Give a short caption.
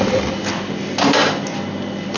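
China teacup and saucer clinking together as they are handled.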